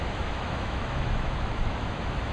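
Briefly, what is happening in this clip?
Steady rushing noise with an uneven low rumble that gusts and fades: wind buffeting the microphone.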